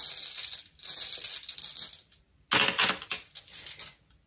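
Rune stones rummaged in a pouch, a rustle lasting about two seconds, then a sharp clatter of stones knocking together as they are tipped out onto the spread of tarot cards, with a few lighter clicks after.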